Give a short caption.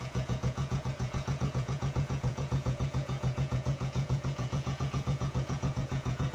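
A 1947 Velocette KSS Mk2's 350cc single-cylinder overhead-cam engine idling steadily with an even firing beat.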